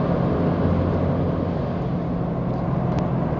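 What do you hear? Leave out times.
Steady low drone of ships' diesel engines.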